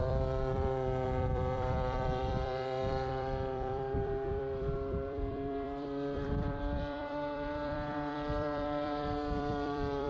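Radio-controlled model airplane's motor and propeller droning steadily in flight, pitch dipping slightly near the start and then holding level.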